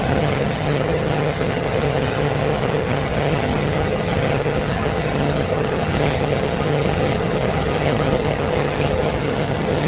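Busy airport terminal background: a steady mechanical hum with distant voices murmuring underneath.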